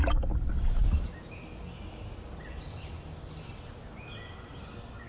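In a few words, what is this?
water splashing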